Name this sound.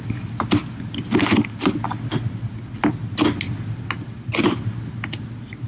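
ratchet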